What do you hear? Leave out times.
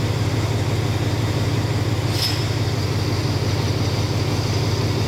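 Alsthom diesel-electric locomotive idling at a standstill, its engine running with a steady, loud low hum.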